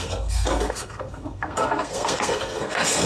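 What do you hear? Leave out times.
Hands working the snowblower's carburetor assembly, its plastic piece, vacuum hose and linkage, into place.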